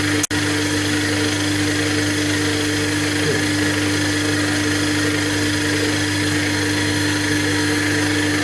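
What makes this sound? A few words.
milling machine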